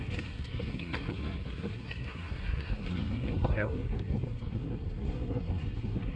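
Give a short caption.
Mountain bike rolling fast down a rough dirt singletrack: tyre rumble and jolts of the bike over the ground, mixed with wind buffeting a GoPro action camera's microphone.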